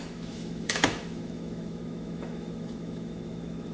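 Pot of water with tomatoes boiling gently on a glass cooktop: a steady low hum, with two quick knocks about a second in.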